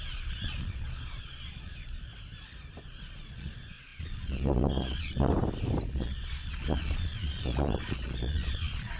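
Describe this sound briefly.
A flock of birds calling over the water, many short overlapping honking calls throughout.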